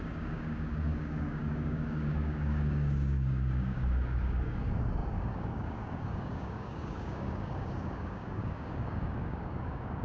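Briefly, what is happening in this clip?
Steady road traffic passing on a multi-lane avenue.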